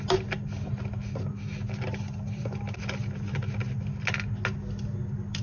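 Nut driver and plastic RC truck wheel clicking and ticking as a 7 mm wheel nut is unscrewed by hand: a sharp click about a third of a second in, two more a little after four seconds, and fainter ticks between. A steady low hum lies underneath.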